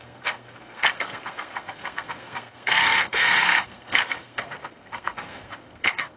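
Footsteps pushing through forest undergrowth, with twigs and dry branches crackling and snapping underfoot, and a loud brushing rustle that lasts about a second roughly three seconds in.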